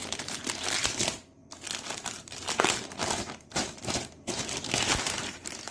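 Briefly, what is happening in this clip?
Thin plastic laptop sleeve crinkling and rustling as it is handled and the laptop is pulled out of it.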